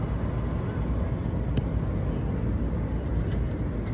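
Steady rumble of city street traffic, with one sharp click a little under two seconds in.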